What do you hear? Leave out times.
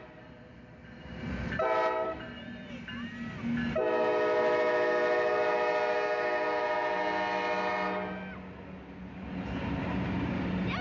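Air horn of a Norfolk Southern freight locomotive sounding the grade-crossing signal.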